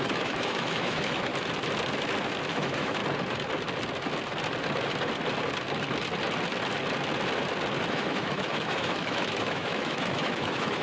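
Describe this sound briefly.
Steady rain falling on a surface, a dense even spread of drops that neither builds nor eases.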